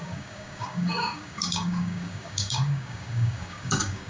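Computer mouse button clicking: three quiet press-and-release clicks about a second apart.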